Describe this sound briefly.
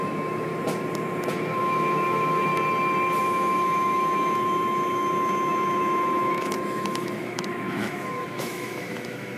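Automatic car wash machinery running: cloth wash strips and brushes slapping and rubbing over the car amid water spray and motor rumble.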